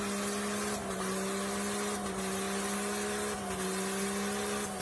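Lifted pickup truck's engine held at high, steady revs during a burnout, with the pitch dipping slightly a few times, over a harsh hiss of spinning tyres.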